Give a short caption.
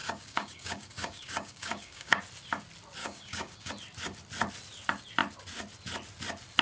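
Large kitchen knife finely slicing rolled turmeric leaves on a wooden chopping board.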